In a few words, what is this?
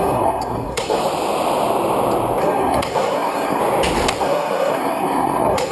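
handgun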